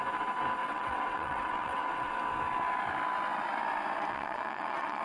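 Cobra 29 NW LTD CB radio's speaker playing a weak signal-generator test tone, one steady tone barely above the receiver's hiss. The tone sinks into the hiss about three seconds in. This is the receiver still picking up a signal at the generator's lowest setting, about −130 dBm.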